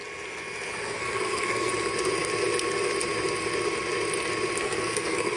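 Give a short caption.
KitchenAid tilt-head stand mixer running, its beater whipping cream cheese with sugar in a stainless steel bowl until it is smooth and free of lumps.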